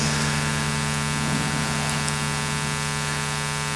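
Steady electrical mains hum, a low buzz with a ladder of evenly spaced overtones, running unchanged through the church sound system's feed.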